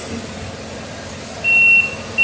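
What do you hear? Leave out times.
Backup alarm on a railroad maintenance-of-way machine beeping as the machine moves along the track.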